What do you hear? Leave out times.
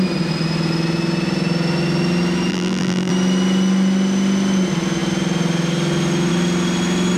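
Lexus GS F's 5.0-litre V8, heard through its JoeZ cat-back exhaust, making a wide-open-throttle pull on a chassis dyno. A thin whine climbs steadily in pitch as the rollers and tyres gain speed. The engine note holds fairly steady.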